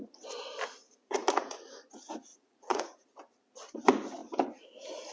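A luxury vinyl plank being slid and pressed into place on an OSB subfloor: soft scraping with several light knocks and clicks, the sharpest a little after three and a half seconds in.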